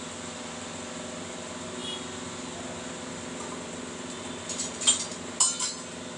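A steady low hum, then a few sharp metallic clinks about four and a half to five and a half seconds in: a steel slotted spoon knocking against the kadhai as the oil heats.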